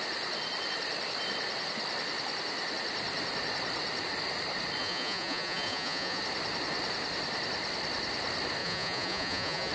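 Steady insect chorus: a shrill, continuous drone with a very high, fast pulsing buzz on top that drops out briefly about six seconds in.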